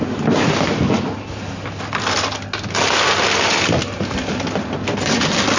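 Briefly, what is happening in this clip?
Plastic snack packets crinkling as they are handled, in irregular rustles.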